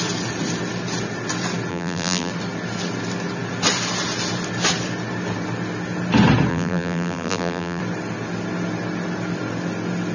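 A single loud knock about six seconds in, with a few light clicks scattered earlier and a steady low hum throughout.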